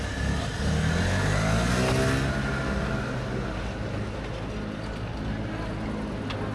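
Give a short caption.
A motor vehicle passes close by.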